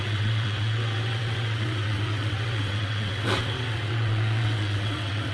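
Small battery-powered blower fan of a miniature wacky waving inflatable tube man running steadily, a low hum with a high whine over it, with one brief tap about three and a half seconds in.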